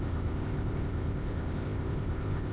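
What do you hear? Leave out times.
Cessna 172's piston engine and propeller droning steadily at cruise power, heard inside the cockpit, with an even hiss of rushing air over it.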